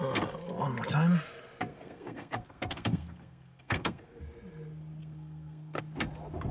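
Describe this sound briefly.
Clicks and rattles.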